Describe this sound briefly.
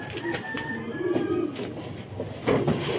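Racing pigeons cooing, a repeated low warble.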